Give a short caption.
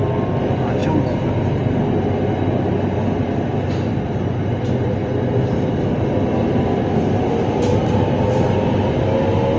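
Inside an SRT Red Line electric commuter train on the move: a steady rumble of wheels on rail.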